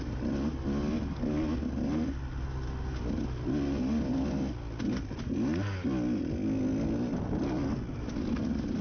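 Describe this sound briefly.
Off-road dirt bike engine ridden hard on a trail, its pitch rising and falling continuously as the throttle is worked on and off. There are occasional knocks.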